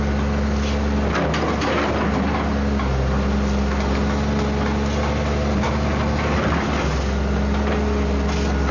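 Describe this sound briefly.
Hyundai Robex 290LC-3 excavator's diesel engine running steadily under working load. Several rough scraping and clattering noises come from the bucket digging sand in the barge's steel hold.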